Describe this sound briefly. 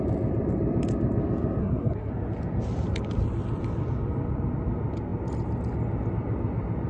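Steady low outdoor rumble.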